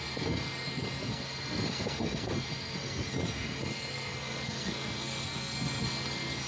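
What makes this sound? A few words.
CNC machine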